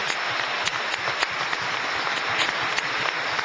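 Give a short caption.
Large audience applauding.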